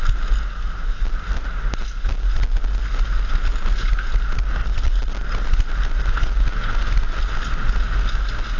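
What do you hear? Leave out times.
Wind buffeting a helmet-mounted camera's microphone as a downhill mountain bike rides a dirt trail, with the bike's rattle and many small knocks from the rough ground.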